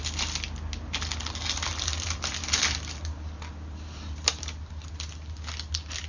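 Crinkly plastic toy wrapper rustling and crackling as small hands unwrap it, with scattered small clicks and one sharper click a little past the middle.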